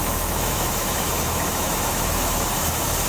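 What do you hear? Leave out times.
Tractor-powered wheat thresher running steadily: the Fiat 480's diesel engine drives the threshing drum and belts through its PTO shaft, with a constant low engine hum under an even whirring rush.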